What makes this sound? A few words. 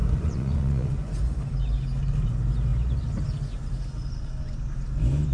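car engine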